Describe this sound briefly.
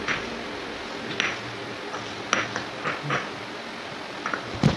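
Stone pestle pounding and crushing anchovies, chillies, garlic and belacan in a stone mortar.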